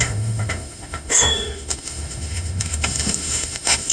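Metal clinks and clicks of a gate opener's steel roller drive chain and its bracket hardware being handled and fastened to the gate. There are a few sharp clicks; the loudest comes about one and a half seconds in and rings briefly, and a short cluster follows near the end.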